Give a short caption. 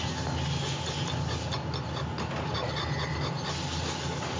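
Hand file rasping over the edge of a cast aluminium motorcycle wheel hub in quick repeated strokes, dressing off the casting flash. A steady low hum runs underneath.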